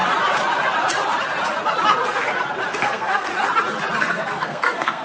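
A live comedy-club audience laughing together, a dense crowd laugh that holds steady for several seconds after a punchline.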